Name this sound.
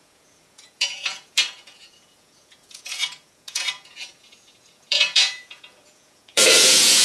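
gas torch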